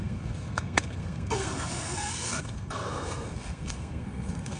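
Wind buffeting the microphone as a steady low rumble, with two sharp clicks about a second in and two short creaking rasps in the middle.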